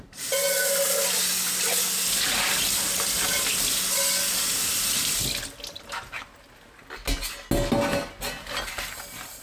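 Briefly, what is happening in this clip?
Kitchen tap running into a stainless steel sink while a stainless pot is rinsed, in two stretches.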